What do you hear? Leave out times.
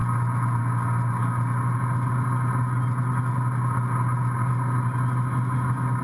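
Inboard engine of an MB Sports B-52 wakesurf boat running under way at a steady speed, a constant drone mixed with the rush of its wake.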